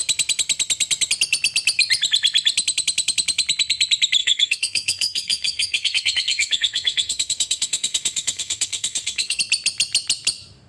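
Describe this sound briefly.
Fischer's lovebird calling.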